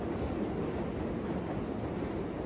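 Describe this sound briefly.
New York City subway train running on the IND Queens Boulevard line through an underground station.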